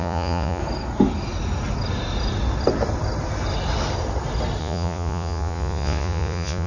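Insects chirping steadily in the background, a faint high pulse about three times a second, over a low rumble, with two small knocks about one and two and a half seconds in.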